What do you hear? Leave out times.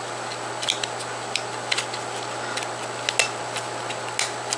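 Small, sharp clicks and ticks of BlackBerry 8330 plastic and metal parts being handled and pressed together as the keyboard assembly is fitted back into the chassis.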